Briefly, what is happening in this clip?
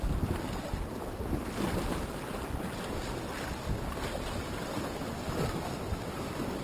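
Small breaking surf washing around the hull of a Vibe Skipjack 90 kayak as it pushes out from the beach, with wind buffeting the microphone.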